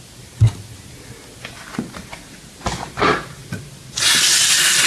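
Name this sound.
water tap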